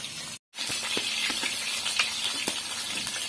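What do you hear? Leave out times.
Turmeric-coated fish pieces sizzling as they fry in hot oil in an iron kadhai.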